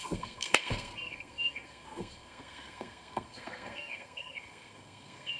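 A bird chirping outdoors, repeating pairs of short, falling notes every couple of seconds. A few sharp knocks come in the first second.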